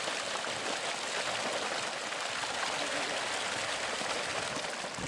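Water rushing out of a plastic barrel and down a wet tarp chute into a pond, with a load of live fish sliding and splashing along it; a steady rush that eases a little near the end.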